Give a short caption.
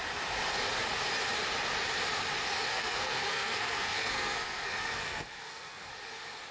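Class 390 Pendolino electric express train passing at speed.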